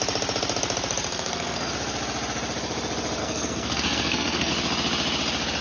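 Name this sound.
jackhammer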